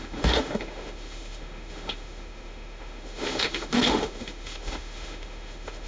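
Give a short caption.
Scattered knocks, thumps and scuffs from an empty cardboard box being handled and moved by a toddler.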